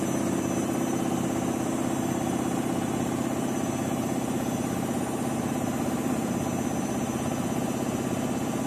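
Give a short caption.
IFB Senator Aqua SX front-loading washing machine in its full spin, the drum turning at about 1000 RPM, giving a steady hum with several constant tones. The spin stays even, with no knocking from an unbalanced load.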